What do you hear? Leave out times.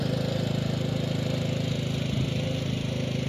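Lawn tractor's small engine running steadily while towing a box trailer across the grass.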